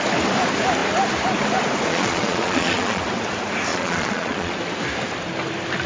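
Shallow mountain river rushing steadily over a bed of rounded stones.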